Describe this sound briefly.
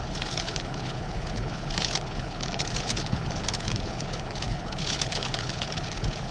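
Hurricane-force Bora wind storm on the sea front: a steady roar of wind, rain and rough surf, with many short crackles of gusts and rain hitting the microphone.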